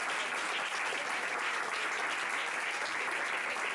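An audience applauding, a dense steady clapping that holds at one level throughout.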